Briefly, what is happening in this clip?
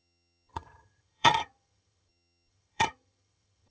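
Small objects being put down and dropped on a metal surface, about a dozen separate short knocks and clanks with silent gaps between them, a few leaving a brief ring.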